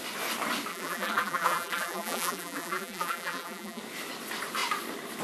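A Pomeranian's claws clicking on the floor as it shifts about: a string of light, irregular taps, with one louder tap about five seconds in.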